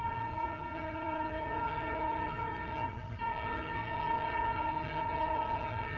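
Air horn of twin WDM-3A diesel locomotives approaching at speed, sounding two long blasts of about three seconds each and then a short third blast.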